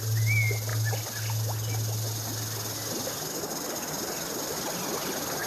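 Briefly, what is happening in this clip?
Rural outdoor ambience.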